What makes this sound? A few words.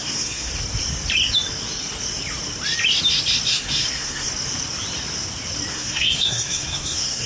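birds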